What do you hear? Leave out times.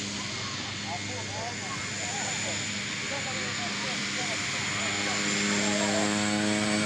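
Pilatus PC-6 Porter's engine and propeller building up for take-off.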